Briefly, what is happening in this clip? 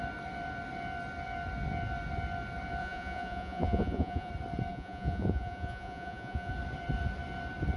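Railway level-crossing warning bell ringing without a break, a high tone with overtones, signalling an approaching train, over a low rumble with a few knocks.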